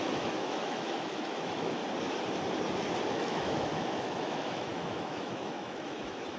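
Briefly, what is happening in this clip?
Sea surf washing against a rocky shore: a steady rush of waves that swells and eases gently.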